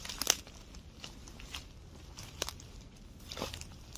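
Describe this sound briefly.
Footsteps crunching through dry fallen leaves and twigs, an irregular rustling with a few sharper cracks.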